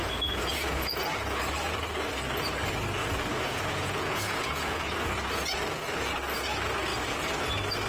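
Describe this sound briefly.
CJ 550 jeep driving over a rough dirt track: the engine runs with a steady low rumble under the constant rattle and clatter of the open body, with frequent sharp knocks.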